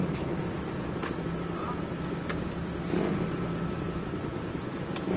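A faint engine running steadily, swelling in level three times, with a few light clicks.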